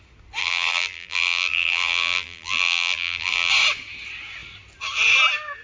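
Sulphur-crested cockatoos screeching: about five harsh, loud screeches in quick succession, each up to about a second long.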